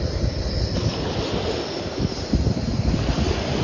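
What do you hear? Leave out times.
Steady wash of sea surf with wind gusting on the microphone.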